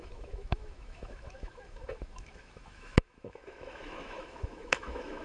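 Muffled swimming-pool water heard through a camera held underwater: a low, even wash of water noise with scattered sharp clicks, the loudest about two and a half seconds in.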